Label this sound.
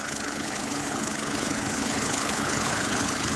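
helicopter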